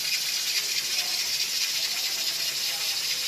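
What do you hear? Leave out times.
Stovetop aluminium pressure cooker hissing steadily as steam escapes past the weight on its lid vent: the cooker is up to pressure.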